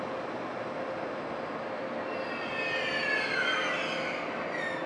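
Intercity train of a red ÖBB Taurus electric locomotive and coaches braking to a stop, with a low steady rolling noise. About two seconds in, a loud brake squeal sets in, several high tones sliding down in pitch together as the train slows, and it dies away near the end.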